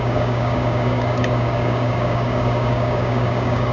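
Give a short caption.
Draft inducer motor of a Luxaire gas furnace running with a steady low hum.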